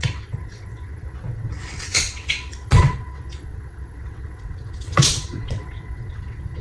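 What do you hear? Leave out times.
Scattered sharp clicks and taps of small hard objects, four of them louder, with faint crackling in between.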